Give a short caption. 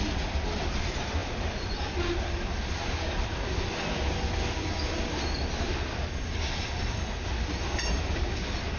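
Freight train of covered grain hopper cars rolling past close by: a steady, loud rumble of steel wheels on rail, with a few sharp clicks at rail joints and brief wheel squeals.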